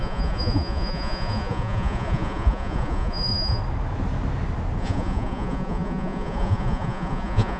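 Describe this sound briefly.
Bicycle bell rung in short groups of dings: three quick ones, a single one.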